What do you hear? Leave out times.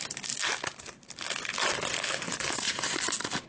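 Foil wrapper of a 2017 Topps Series 2 baseball card pack being torn open and crinkled by hand.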